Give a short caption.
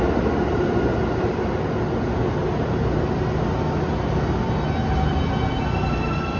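A New York City subway train running through the station with a loud, steady rumble.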